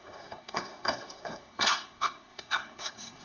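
Scattered light metallic clicks and clinks as a Greenlee 1½-inch knockout punch, with its die and draw bolt, is fitted by hand through the pilot hole in a metal front panel. The loudest clink comes about one and a half seconds in.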